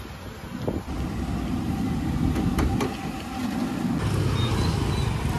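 Street traffic: a steady low rumble of passing vehicles, with two sharp clicks about two and a half seconds in.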